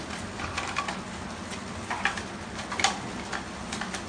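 Puppies' paws and claws tapping on a training platform: a handful of light clicks at irregular intervals.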